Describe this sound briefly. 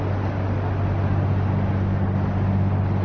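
Steady low droning hum of large ship machinery: several held low tones under an even rushing noise.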